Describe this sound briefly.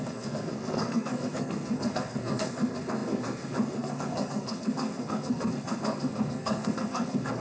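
Cumulative compound DC motor running steadily with no load on 120 volts at about 1,750 rpm: a steady hum with a fine, rapid ticking over it.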